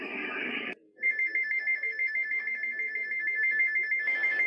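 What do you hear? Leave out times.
Radio receiving an Emergency Alert System activation.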